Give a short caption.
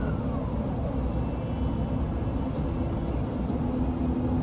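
Steady low rumble of an indoor shooting range's ventilation.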